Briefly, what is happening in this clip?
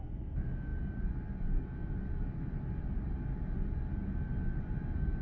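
Airliner cabin noise in an Airbus A350-900 taxiing onto the runway before takeoff: a steady low rumble from its Rolls-Royce Trent XWB engines at low power.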